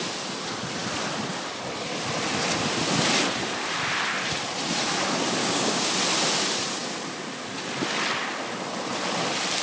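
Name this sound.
sea waves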